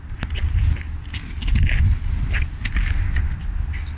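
Small plastic wheels of a child's kick scooter rolling on a concrete skate ramp: a low rumble that grows louder about two seconds in, with a few faint clicks.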